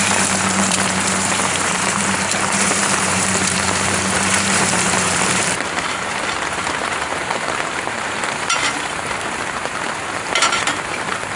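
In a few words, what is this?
frying eggs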